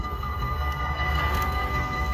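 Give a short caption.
Dutch level crossing warning bell ringing as a steady, high, multi-toned signal while the barriers lift, over a low rumble.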